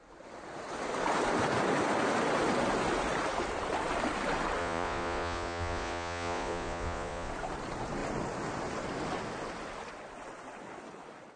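Sea waves washing in: the surf swells to a peak about one and a half seconds in, runs on steadily, then fades out near the end.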